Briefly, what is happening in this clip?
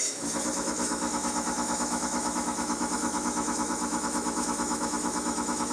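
Bench grinder motor running steadily while a diesel heater's stainless burner tube is held against its spinning wire wheel to scrub off soot.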